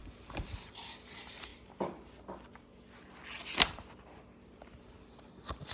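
Handling noises from a picture book being held up and moved about: a few brief rustles and knocks, the sharpest about four seconds in.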